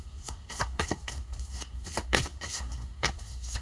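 A tarot deck being shuffled by hand: a run of faint, quick, irregular card flicks and taps.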